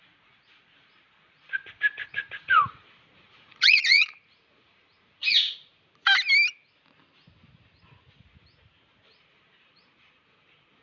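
Caged parakeets calling: a quick run of clicks ending in a falling whistle about one and a half seconds in, then three loud, shrill calls that bend up and down in pitch between about three and a half and six and a half seconds in.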